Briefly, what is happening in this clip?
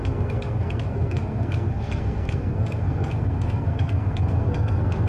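GE AC44i diesel-electric locomotives running light at low speed, their engines a steady low rumble growing slightly louder as they approach.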